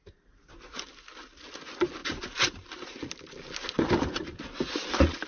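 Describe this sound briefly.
Plastic packaging and foam rustling and crinkling as parts are taken out of a cardboard box, with clinks and knocks of metal brackets and bagged fittings being handled.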